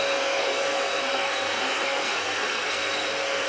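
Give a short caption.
Hoover PowerDash Pet carpet cleaner running, its motor giving a steady drone with a whine, the level slowly rising and falling.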